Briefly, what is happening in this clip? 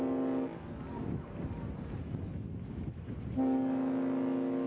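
Queen Mary 2's ship's whistle sounding two blasts.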